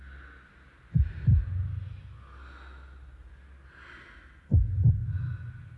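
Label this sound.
heartbeat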